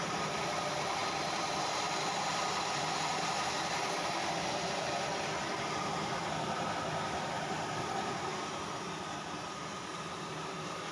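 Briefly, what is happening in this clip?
Village flour mill (aata chakki) and its grain-cleaning sieve running steadily, driven by an old diesel engine.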